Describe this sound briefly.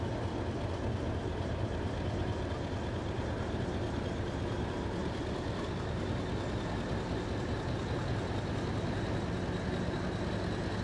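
English Electric Class 50 diesel locomotive running at the platform.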